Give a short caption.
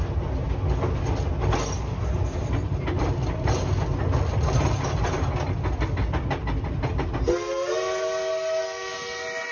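Train riding noise heard from inside a passenger car: a steady low rumble of the wheels on the track, with scattered clicks and clanks.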